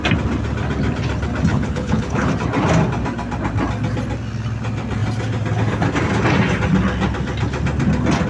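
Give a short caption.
Heavy diesel earthmoving machines (excavators and a crawler bulldozer) running, over the rapid, steady hammering of a hydraulic rock breaker on an excavator, with a few louder knocks standing out.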